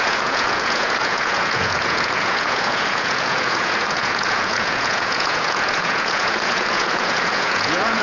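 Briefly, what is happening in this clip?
Audience applauding in a concert hall.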